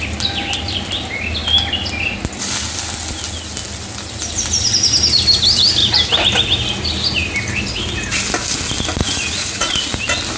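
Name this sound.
frying onions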